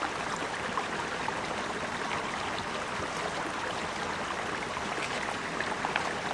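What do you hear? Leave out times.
Small mountain stream running steadily over rocks.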